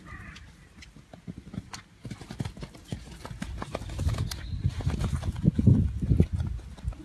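A horse's hoofbeats on grass at a canter, growing louder as it passes close by in the second half and then easing off.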